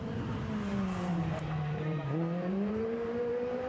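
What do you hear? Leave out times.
A racing hatchback's engine revving hard, its pitch climbing and dropping several times as the car accelerates and slows through a slalom course.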